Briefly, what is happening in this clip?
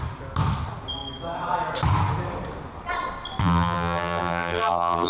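Volleyball rally in an echoing gym: about six sharp slaps of hands and arms on the ball and the ball striking the wooden floor.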